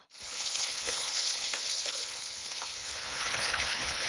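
Pork and potato pieces frying in hot oil in a pan, a steady sizzle, stirred with a metal spatula that clicks against the pan now and then. The sizzle starts after a brief gap a moment in.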